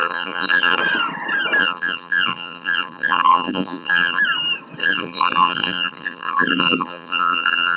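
A flock of gulls calling, many short overlapping cries one after another, over the steady hiss of an old film soundtrack.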